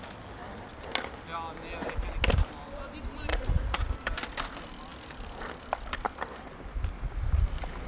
In this recording the skaters or doing some tricks on a small obstacle not using the big pool. Recorded with the X Y (stereo) of the H4 without wind protection.
België - Belgique - Belgien, European Union, 29 March, 16:31